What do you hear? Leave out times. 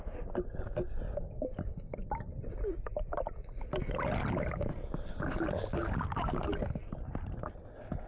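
Water sloshing and gurgling, with many short clicks and knocks scattered through it.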